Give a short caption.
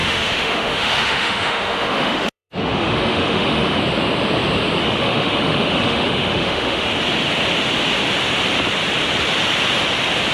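Whitewater rapids of the Kananaskis River rushing and churning close around a kayak.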